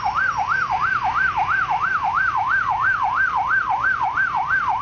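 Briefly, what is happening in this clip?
Police car siren in a fast wail.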